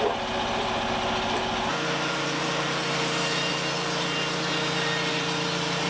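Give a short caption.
Gasoline engine of a Norwood LumberMate LM29 portable band sawmill running steadily, its note shifting abruptly a few times.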